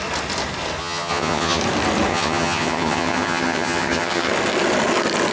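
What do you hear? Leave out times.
OO gauge model trains running on the track: a steady rattle of wheels and motors, with sharp clicks at the rail joints.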